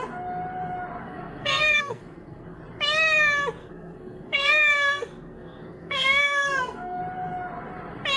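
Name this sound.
cat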